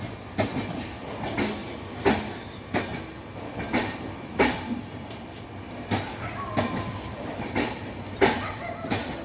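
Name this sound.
train wheels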